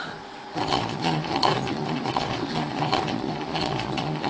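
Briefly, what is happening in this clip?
Domestic sewing machine doing free-motion embroidery: the needle stitches through hooped linen under a free-motion foot.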